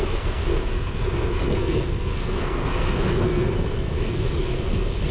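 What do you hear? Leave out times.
Steady wind rumble on an action camera's microphone while cycling, mixed with traffic noise from the road alongside.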